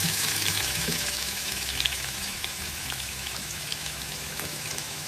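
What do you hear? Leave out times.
Food sizzling and crackling as it fries in a hot pan, with scattered small pops.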